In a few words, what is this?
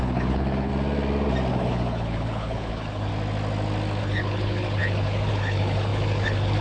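forklift engine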